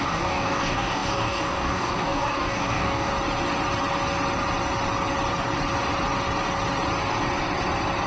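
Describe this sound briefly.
Wet/dry vacuum running steadily with a constant whine, sucking moisture out of a wet HVAC condensate wet switch so that it can reset.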